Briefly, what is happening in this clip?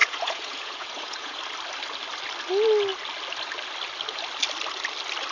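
Steady rush of a fast-flowing stream.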